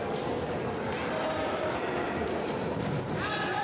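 Voices and play echoing around a large sports hall during an indoor futsal match: steady chatter and calls from players and spectators, with thuds of the ball on the hard court and several brief high squeaks.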